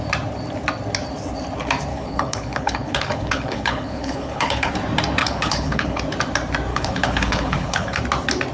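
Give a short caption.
Typing on a computer keyboard.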